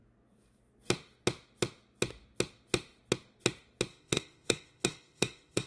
Sound effects > Objects / House appliances
Pen tapping 1
pen tapping on a desk